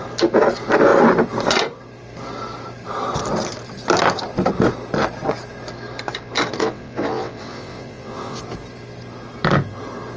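Handling noise: a handheld camera being picked up and moved, with scattered sharp clicks and light knocks and short stretches of soft rubbing.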